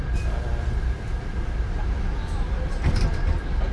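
Inside a bus cabin: the bus's engine gives a steady low rumble, with a thin steady whine above it. A few short clicks and knocks come about three seconds in.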